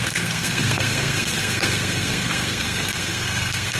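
A few scattered sharp taps and clicks over a faint steady hiss, the loudest a little under two seconds in.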